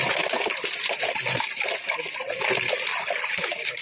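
Fish thrashing in a drag net packed with a pond catch: water splashing and sloshing in a dense, irregular patter of small slaps.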